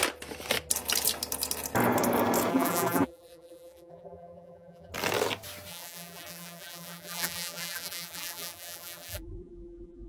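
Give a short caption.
Household items being handled during restocking, in a run of short clips: scattered clicks and taps and rubbing or rustling of packaging.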